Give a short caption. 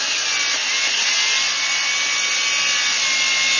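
DeWalt circular saw cutting a long stroke through a treated deck board. The motor runs steadily under load, its pitch wavering as the blade is pushed along.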